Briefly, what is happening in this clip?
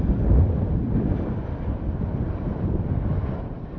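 Boeing 757-300 jet airliner on final approach, its engines making a low rumble as it passes.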